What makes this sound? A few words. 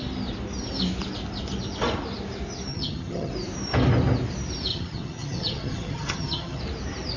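bird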